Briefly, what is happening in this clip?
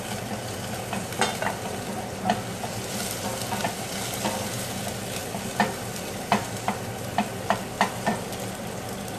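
Cooking at a gas stove.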